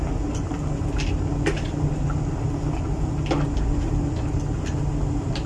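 Pot of vegetable broth boiling on a gas stove: a steady low rumble and hiss with scattered small sharp pops.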